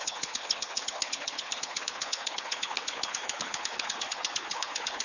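Model sliding-vane rotary engine running steadily: a throaty, rapid and even exhaust chuffing, about eight beats a second, over a constant hiss of escaping working gas.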